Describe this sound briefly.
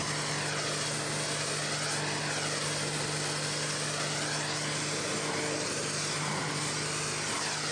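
Electric pressure washer's high-pressure water spray hissing steadily against a motorhome's side and windshield, with a steady low hum underneath.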